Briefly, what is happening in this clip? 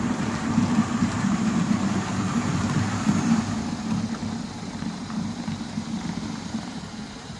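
HO-scale model train running on the layout's track.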